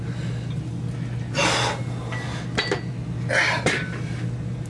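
A lifter's sharp, forceful breaths on each rep of barbell curls, about every two seconds, with a couple of light metal clicks from the bar, over a steady low hum.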